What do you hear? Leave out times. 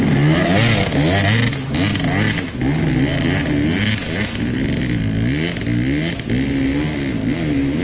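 Enduro motorcycle engine ridden over rough trail.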